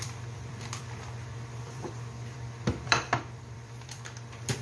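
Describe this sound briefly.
A few sharp clinks of dishes.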